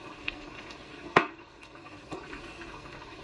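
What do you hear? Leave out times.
Chicken simmering in broth in a frying pan, a steady bubbling hiss.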